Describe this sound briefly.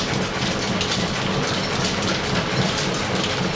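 Steam-powered, belt-driven 1884 Brown & Sharpe milling machine running off the shop's line shaft: a steady, rapid mechanical clatter.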